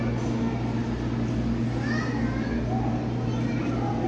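Indistinct background chatter of visitors, including children's voices, over a steady low hum.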